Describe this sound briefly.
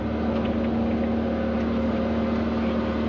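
Hyundai excavator's diesel engine running steadily, heard from inside the cab.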